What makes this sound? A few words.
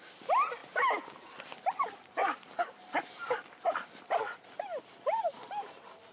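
dog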